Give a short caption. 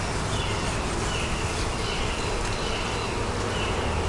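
Honeybees buzzing over an opened hive as it is smoked.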